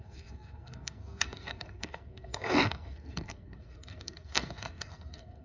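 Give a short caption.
Clear protective plastic film being peeled off a laptop power adapter: scattered crackles and clicks.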